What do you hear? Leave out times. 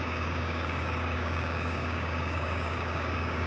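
A vehicle engine running steadily as a constant low rumble, with traffic noise over it.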